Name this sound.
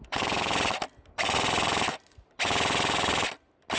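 airsoft gun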